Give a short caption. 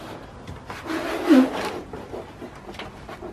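Hands rubbing and pressing vinyl lino flooring down onto a plywood van floor in repeated irregular sweeping strokes, bedding it into spray contact adhesive.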